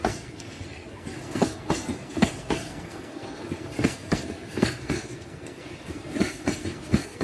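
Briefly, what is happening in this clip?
Freight train of open gondola wagons rolling past at close range: a steady rumble with the wheels clacking over the rail joints, often in quick pairs.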